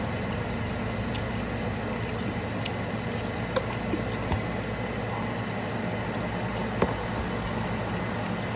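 Slurping and chewing of ramen noodles, wet mouth sounds, with a few short sharp clicks of a metal fork against the plastic container, the loudest about four and seven seconds in. A steady low hum runs underneath.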